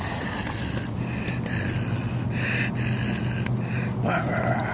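A dog snuffling and snorting in short breathy rushes close to the microphone while its face is rubbed, with a louder, fuller snort about four seconds in.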